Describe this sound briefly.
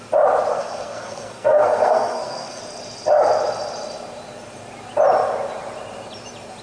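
Great gray owl giving a string of loud, harsh calls, about eleven in all.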